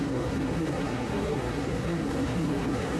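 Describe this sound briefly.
A steady mechanical hum with a few low tones over an even rushing noise.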